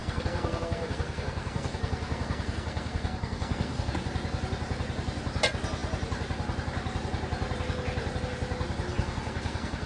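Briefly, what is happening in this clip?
A small engine running steadily.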